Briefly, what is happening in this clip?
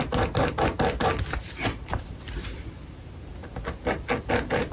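Slice ceramic-blade pen cutter scratching quick, short strokes into coloured pencil on hot-press watercolour paper, lifting out light fur. A few separate strokes come first.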